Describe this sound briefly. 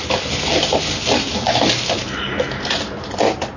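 Handling noises.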